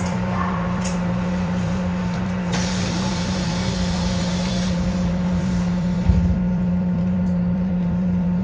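Seoul Subway Line 6 train with Mitsubishi IGBT-VVVF drive, heard from inside the car as it runs between stations: a steady low hum and rumble. A hiss starts about two and a half seconds in and lasts about two seconds, and there is a single knock about six seconds in.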